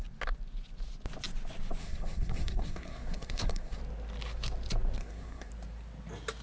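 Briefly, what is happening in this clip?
Knife cutting a melon on a cutting board: scattered sharp taps and clicks of the blade going through the fruit and hitting the board.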